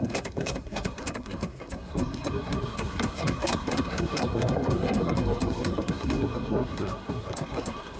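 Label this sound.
truck engine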